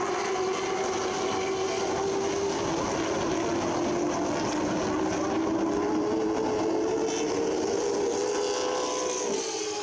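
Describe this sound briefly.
Short-track stock cars racing around the oval, their engines running hard. The engine note sinks slowly through the first part.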